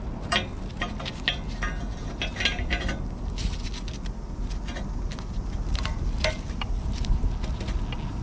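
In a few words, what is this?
motorcycle engine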